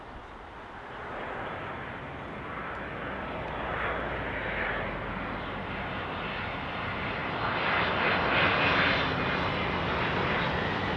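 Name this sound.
jet airliner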